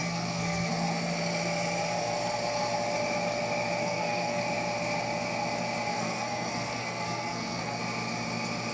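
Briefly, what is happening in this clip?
Steady mechanical hum of reef aquarium pumps and equipment, made of several steady tones.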